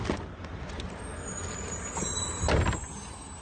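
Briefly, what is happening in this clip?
Refuse truck at work: a low engine rumble under irregular loud bangs and clatter.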